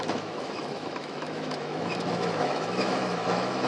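Off-road 4x4's engine running as heard from inside the cabin while it drives a rough sand track, its pitch rising a little about one and a half seconds in, with scattered clicks and rattles from the vehicle.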